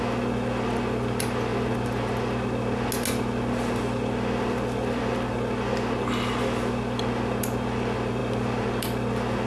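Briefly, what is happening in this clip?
Scattered small, sharp metallic clicks, about seven in all with two close together, from a lock pick and tension wrench working the pins in the keyway of a brass LSDA pin-tumbler padlock. A steady low hum runs under them.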